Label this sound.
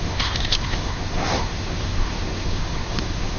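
cartridges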